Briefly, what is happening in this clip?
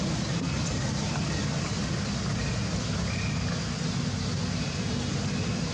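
Outdoor ambience: a high, fast-pulsing insect trill and a bird's repeated short chirps.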